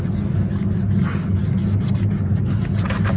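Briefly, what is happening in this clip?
Quick repeated scratchy strokes of a mini pencil and a small donut-shaped eraser on a little journal's paper page, as a small heart is drawn and rubbed out. A steady low hum runs underneath.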